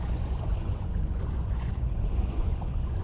Saint-Pierre-du-Vauvray, France - Boat
A boat is passing by on the Seine river. It's the Excellence Royal, a tourist boat coming from Basel.